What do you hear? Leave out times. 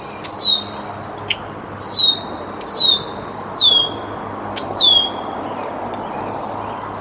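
A red-winged blackbird mobbing a bald eaglet.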